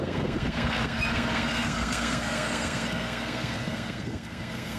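Tractor engine running steadily under load as it pulls a tandem disc harrow through the soil.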